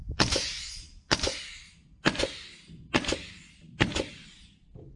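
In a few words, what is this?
impacts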